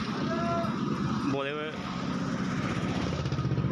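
An engine running steadily close by, its low rumble beating in a rapid, even pulse, with a short shout over it about one and a half seconds in.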